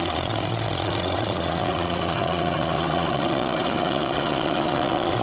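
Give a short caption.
Diesel engine of a Belarus tractor running hard under heavy load as it hauls a sugarcane-laden trolley.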